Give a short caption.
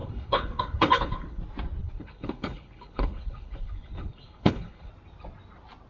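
Tools clanking and knocking as they are rummaged through in a steel yard cart: a run of sharp separate clatters.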